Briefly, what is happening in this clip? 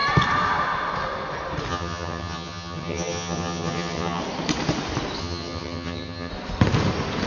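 Futsal players shouting and calling to each other across a large sports hall, with repeated thuds of the ball being kicked and bouncing on the court.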